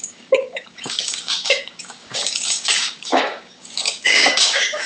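Dogs making a scatter of short sounds: a few brief low vocal noises among quick rustles and light knocks.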